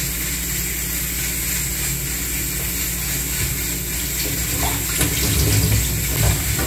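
Kitchen tap running into the sink. There are a few light knocks and splashes in the last two seconds as something is handled under the stream.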